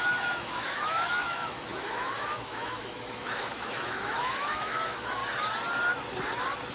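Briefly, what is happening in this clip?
Vacuum cleaner running steadily through a hose and clear upholstery tool, sucking crumbs and grit off microfiber sofa cushions. A steady whine sits over the motor noise, with light ticks of debris going up the hose. Clusters of short squeaks rise and fall in pitch.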